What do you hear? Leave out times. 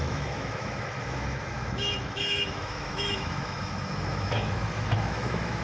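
LiuGong B160C crawler bulldozer's diesel engine running steadily under load as it pushes earth and gravel.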